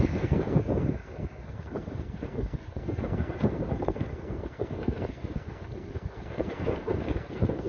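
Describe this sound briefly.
Wind buffeting the microphone on the deck of a Cal 29 sailboat under sail, with water rushing along the hull.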